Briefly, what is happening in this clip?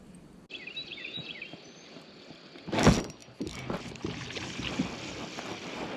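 Camera handling noise.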